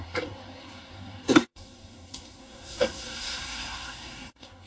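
A few light clicks and a sharp clunk, then water poured from a stainless steel pot into a non-stick wok: a knock of the pot, then a steady splashing pour for about a second and a half.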